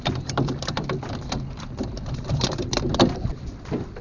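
Irregular splashing and dripping of water as a small flounder is pulled from the water, with a low steady hum underneath.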